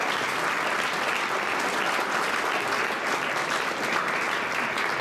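Audience applauding: loud, steady clapping from a roomful of people.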